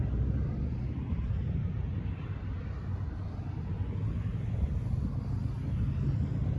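Steady rumble of distant road traffic, with wind buffeting the microphone.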